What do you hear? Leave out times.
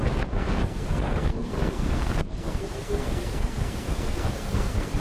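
A man giving a speech in Bengali into a handheld microphone. The sound is loud and rough.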